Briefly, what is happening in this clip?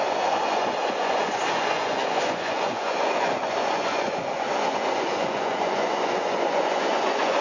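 A Class 66 two-stroke diesel locomotive passes at speed.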